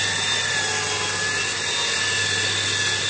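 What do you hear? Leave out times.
Makita circular saw cutting along a thick solid-wood slab: a steady, high blade whine in the wood.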